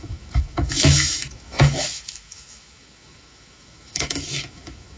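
Hands handling a cardstock panel and thin adhesive tape on a tabletop: a few light taps and clicks, the loudest about a second in, then a pause and a short soft rustle of paper near the end.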